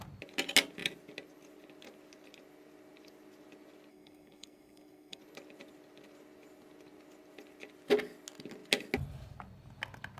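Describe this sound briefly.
Wooden ice-cream sticks and a hot glue gun handled on a tabletop: scattered light wooden clicks and taps.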